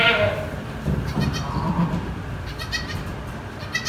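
Goats bleating beside a newborn kid: one loud bleat right at the start, then several soft, short bleats.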